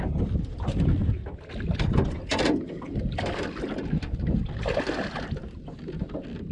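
Wind buffeting the microphone, with scattered knocks and clatters of gear in a small aluminium boat, the loudest a sharp knock about two and a half seconds in.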